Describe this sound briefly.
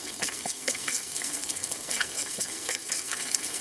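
Glutinous rice and Chinese sausage sizzling in a carbon-steel wok, with a metal spatula scraping and tossing the rice against the pan.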